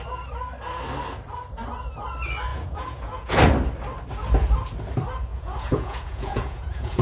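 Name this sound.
animal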